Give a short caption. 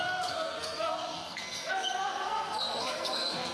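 A basketball bouncing on a hardwood court during live play in a large, echoing sports hall, with voices heard throughout.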